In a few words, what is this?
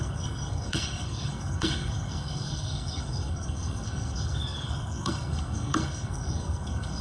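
ambience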